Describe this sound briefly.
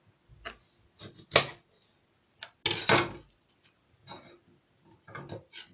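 Kitchen knife cutting lemons in half: a few irregular knocks and short cutting sounds as the blade goes through the fruit and meets the counter.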